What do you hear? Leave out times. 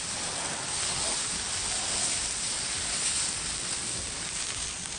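Stuffed squid sizzling in oil and butter on the hot steel plate of a fire-ring grill.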